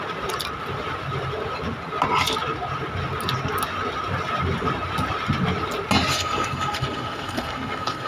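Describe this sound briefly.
Eating from a metal plate.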